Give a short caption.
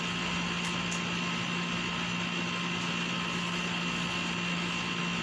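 Steady machine hum with a low drone and a few fainter whining tones above it, unchanging throughout.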